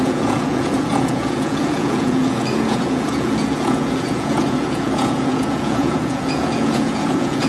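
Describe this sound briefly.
Paper-rope rewinding machine running, winding paper twine for bag handles onto a spool: a steady mechanical hum that stays even throughout.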